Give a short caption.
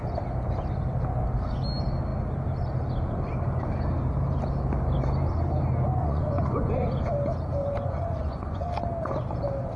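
Tennis balls being struck by rackets and bouncing on a hard court.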